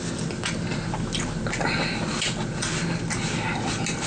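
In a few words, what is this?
chewing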